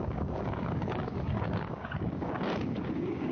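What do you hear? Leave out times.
Heavy wind buffeting on the microphone of a moving vehicle, over the vehicle's running and road noise.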